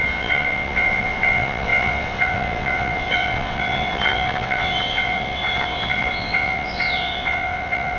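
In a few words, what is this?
railway bell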